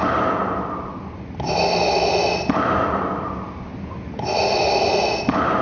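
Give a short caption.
Darth Vader's mechanical respirator breathing.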